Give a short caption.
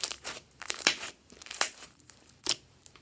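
Hands squeezing, pressing and stretching glossy slime, making runs of sharp, wet clicking and crackling pops. The runs are broken by a few short quiet pauses.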